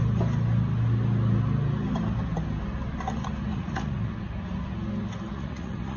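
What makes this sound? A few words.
rumble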